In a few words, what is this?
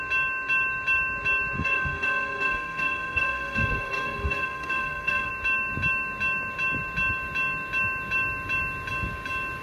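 crossing bell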